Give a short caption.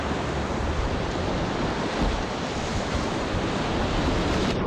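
Loud rushing and churning of whitewater rapids, heard close from a kayak running them, with wind buffeting the microphone.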